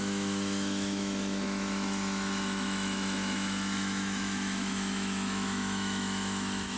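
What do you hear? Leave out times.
Brand-new Tohatsu 6 hp four-stroke outboard running in a test tub of water on its break-in run.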